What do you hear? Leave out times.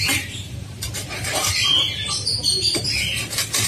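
A hand tool knocking and prying chunks off a dry termite mound of packed earth, a handful of separate crumbly knocks as pieces break away and fall. Birds chirp in the background.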